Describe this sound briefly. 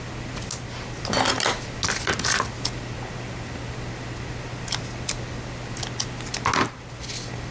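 Hands handling a fabric flower and small craft tools.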